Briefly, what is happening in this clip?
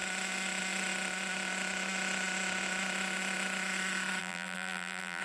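HPI Trophy Truggy 4.6's small nitro engine running steadily on its stand during break-in, kept below full revs.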